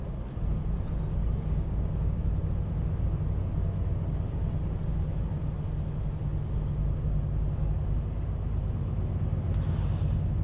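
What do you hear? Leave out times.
Truck's diesel engine and tyre and road noise while driving: a steady low drone.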